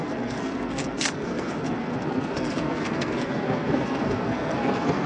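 Steady rumble of road traffic passing over the bridge, growing slightly louder, with a few faint clicks as a hook is baited by hand.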